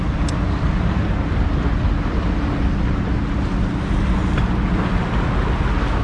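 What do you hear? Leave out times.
Wind buffeting the microphone over a steady low motor hum.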